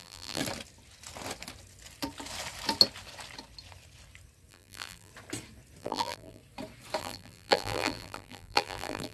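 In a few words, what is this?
wok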